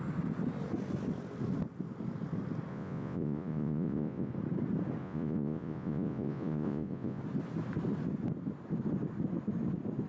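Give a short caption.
Wind buffeting the microphone from a moving vehicle, mixed with road and traffic noise: a continuous loud, low rumble.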